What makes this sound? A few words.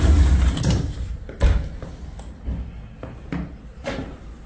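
door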